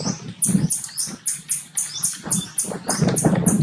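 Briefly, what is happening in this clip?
Baby macaque giving thin squeaks and whimpers while rooting at its mother's chest for milk, the sound of a hungry infant. A fast, even, high-pitched pulsing runs underneath throughout.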